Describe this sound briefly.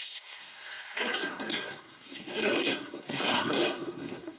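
Irregular metallic clinks and scrapes of steel pipe fittings and a pipe wrench as a nipple and fitting are threaded into the bottom tapping of a cast iron radiator and tightened.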